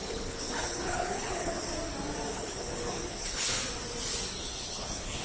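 Marker pen writing on a whiteboard, with a short sharp stroke about three seconds in and a fainter one about a second later, over a steady high-pitched hiss.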